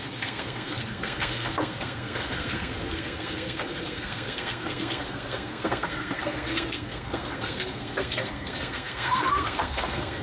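Birds cooing now and then over a steady low background hum, with a few light clicks.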